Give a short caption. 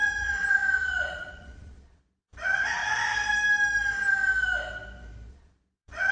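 A rooster crowing.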